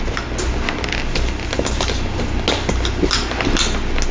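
Scattered small clicks and scrapes of hard plastic as a Sena Bluetooth intercom clamp is worked loose from the edge of a motorcycle helmet shell.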